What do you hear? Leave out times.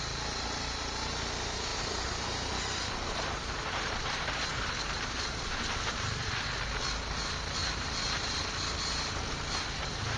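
Quad bike (ATV) engine running under way on a dirt track.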